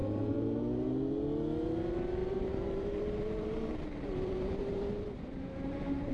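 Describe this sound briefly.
Superbike engine under hard acceleration, its pitch climbing in several long rising sweeps as it pulls up through the gears.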